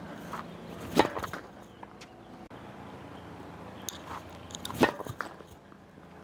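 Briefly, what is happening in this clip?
Tennis serves.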